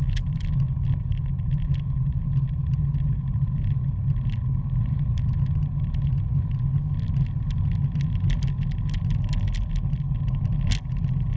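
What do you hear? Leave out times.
Wind rushing over a moving bicycle-mounted microphone, a loud steady low rumble, with frequent small clicks and rattles from the bike and road.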